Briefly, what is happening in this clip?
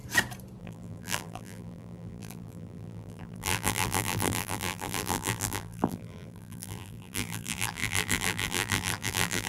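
Knife chopping scallions and red chilies on a wooden cutting board: separate sharp strikes, single and in short runs.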